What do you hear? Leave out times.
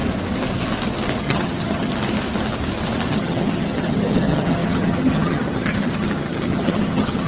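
Steady heavy rainfall, a dense hiss with many small drop ticks.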